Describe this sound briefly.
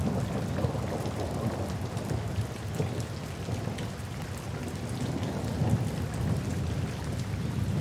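Steady rain falling on forest foliage.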